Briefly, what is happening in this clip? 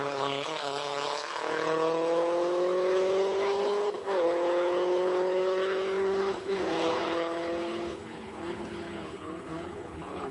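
Group A competition car engines at high revs climbing the hill. The pitch rises through each gear and drops at every upshift.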